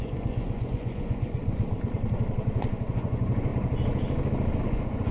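Royal Enfield Classic 350's single-cylinder engine running under way, a steady, evenly pulsing exhaust thump.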